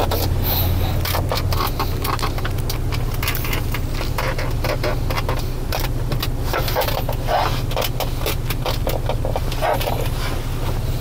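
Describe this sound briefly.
Plastic interior trim of a Jetour Dashing creaking and clicking again and again as it is pressed: the dashboard speaker grille and the piano-black centre console. A low road rumble runs underneath in the moving car's cabin. The noisy trim points to poor build quality.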